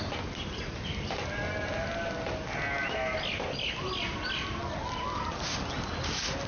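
Animals bleating several times over the crackle and rush of a large brush fire.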